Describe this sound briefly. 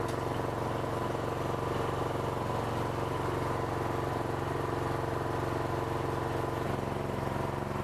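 Craftsman snowblower's single-cylinder engine running steadily.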